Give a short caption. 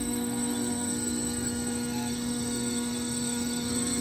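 Rawsuns RSTM262-J EV drive system's electric motor and controller running, with a steady electrical hum and a faint whine that slowly rises in pitch as the motor speeds up under a light accelerator.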